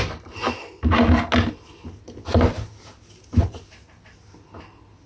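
Handling noises: a few short knocks and bumps, the loudest about two seconds in, as objects are picked up and moved close to the microphone.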